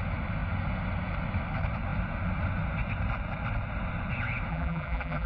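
Steady, faint background noise with a low rumble and no clear pattern.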